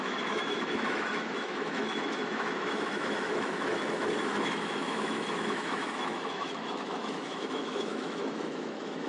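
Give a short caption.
Fortschritt E512 combine harvester running, a steady loud mechanical clatter and rattle of its working parts.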